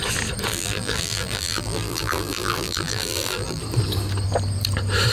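Eating and handling sounds: fingers scraping over the knobbly rind of a jackfruit, and wet mouth clicks and lip smacks, heard as scattered short clicks and scrapes. A low steady hum comes in about three and a half seconds in.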